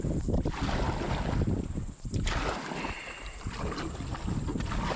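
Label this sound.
kayak paddling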